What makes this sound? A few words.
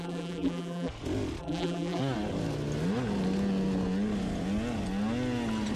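dirt bike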